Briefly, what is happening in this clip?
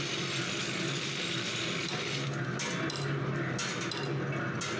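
Automatic thread rolling machine running with its vibratory bowl feeder: a steady mechanical hum under a metallic rattle of small steel parts.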